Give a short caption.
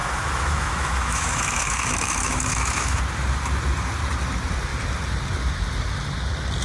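OO gauge model trains running on a garden layout, their wheels rattling and clicking along the track over a low motor hum.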